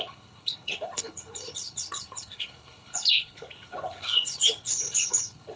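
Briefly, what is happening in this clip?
Several songbirds chirping and calling in an aviary.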